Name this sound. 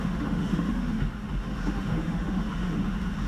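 underwater water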